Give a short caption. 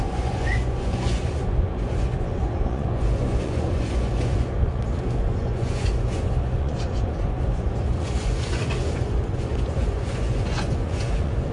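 Interior of an ES2G 'Lastochka' electric multiple unit running at speed: a steady low rumble of wheels on rails, with short hissing swells several times.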